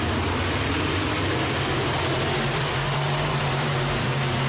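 A pack of dirt-track modified race cars running together at race speed, their V8 engines a loud steady drone that rises a little in pitch about halfway through.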